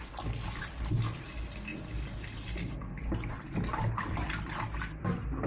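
Kitchen tap running into a metal bowl of water while hands rub raw pork pieces. The running water stops about two and a half seconds in, leaving irregular wet splashing as the meat is turned over in the bowl.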